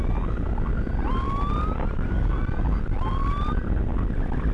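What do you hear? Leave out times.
Emergency siren cycling through its patterns: a few rising whoops.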